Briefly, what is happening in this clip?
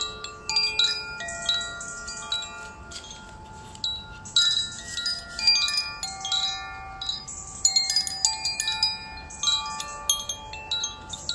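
Hand-held cylindrical tube wind chime with a hanging sail, swayed so the clapper strikes the tuned rods inside. It gives a continuous stream of overlapping ringing notes at many different pitches.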